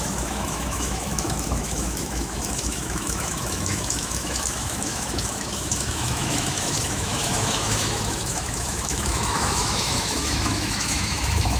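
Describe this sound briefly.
Heavy rain falling hard and steadily, a continuous hiss of water.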